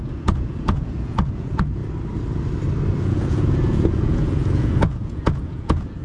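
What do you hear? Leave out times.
Meat cleaver chopping grilled duck on a thick chopping block.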